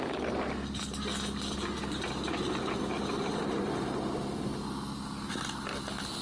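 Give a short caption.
Small live-steam garden-railway locomotive running with a rapid chuffing exhaust and steam hiss.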